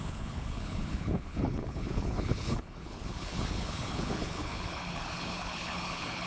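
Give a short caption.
Cessna 560XL Citation XLS+ business jet's twin turbofan engines running at taxi power.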